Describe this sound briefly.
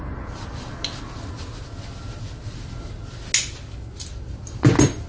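Metal tools, a bearing puller and long-nose pliers, handled and set down on a workbench.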